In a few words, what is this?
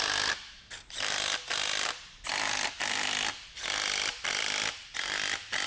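impact driver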